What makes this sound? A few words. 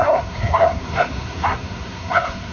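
dog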